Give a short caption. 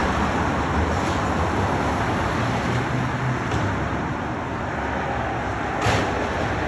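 Automated side-loader garbage truck's engine running steadily amid street traffic as the truck empties a recycling cart and moves ahead.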